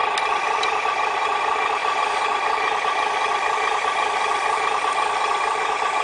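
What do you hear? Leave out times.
Simulated truck engine sound from the HG P803A RC truck's onboard sound unit, playing steadily through its small speaker.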